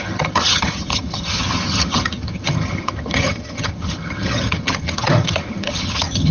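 Paper card stock being handled, laid down and pressed onto a card front on a craft mat: light rustles and scattered taps, the sharpest about four and a half seconds in.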